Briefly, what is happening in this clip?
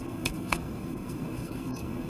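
A few light clicks and taps of the LED cube's plastic LEDs and leads being handled and pressed onto its circuit board.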